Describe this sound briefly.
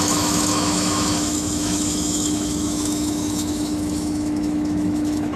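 Hafco TM-26120G centre lathe running while a boring bar cuts inside the bore of a 6-inch steel chrome bar: a steady machining hum with a constant tone, the cutting noise changing abruptly a few times.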